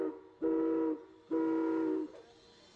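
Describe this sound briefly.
Steam whistle of the Laona & Northern No. 4, a 1916 Vulcan 2-6-2 steam locomotive, sounded in three short blasts.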